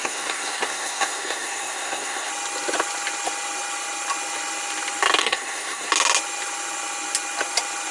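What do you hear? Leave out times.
Plywood panels and bar clamps being handled and set up on a concrete shop floor: scattered knocks and clatters.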